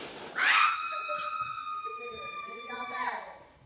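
A sharp click, then a high-pitched squeal held for about two and a half seconds, rising at its start and falling away at its end, with lower voices beneath it.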